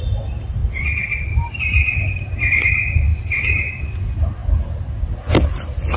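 Forest insects droning in a steady high buzz, with four short buzzy calls in the first half. Two loud sharp clicks come about five and a half seconds in, over a low rumble.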